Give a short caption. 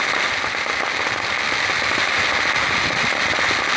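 Fireworks going off in a dense, unbroken crackle of many small bursts, kept up at an even loudness throughout.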